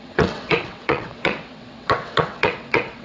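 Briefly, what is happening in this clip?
Kitchen knife chopping hard-boiled eggs on a wooden cutting board.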